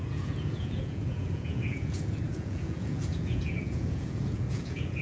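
Small birds chirping, short calls scattered every second or so, over a steady low rumble.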